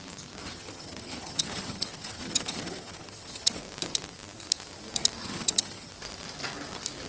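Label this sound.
keyboard and mouse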